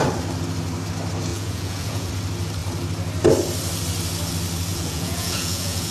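High-flame gas burner running steadily under an iron kadai of hot oil, with the oil sizzling. About three and a half seconds in, marinated pieces land in the oil with a short thump, and the sizzling turns louder and hissier after it.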